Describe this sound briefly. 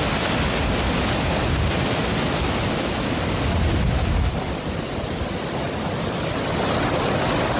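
Sea waves breaking and washing over rocks and a pebble shore: a continuous surf noise.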